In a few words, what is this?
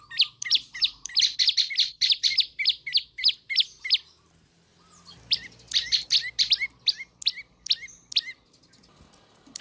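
songbird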